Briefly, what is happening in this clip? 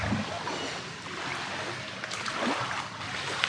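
Shallow seawater splashing and lapping as a man wades and works his hands in it, rinsing seafood.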